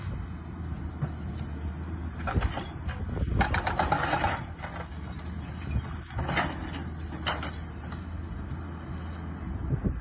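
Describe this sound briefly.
Excavator's diesel engine running steadily, with irregular crashes and scraping of breaking brick and concrete as it demolishes a house.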